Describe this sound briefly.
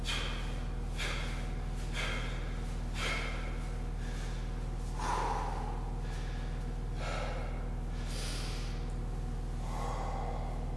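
A man breathing hard from exertion.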